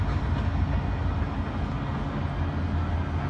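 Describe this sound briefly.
Canadian National freight train of tank cars rolling past at a level crossing: a steady low rumble of wheels on rail.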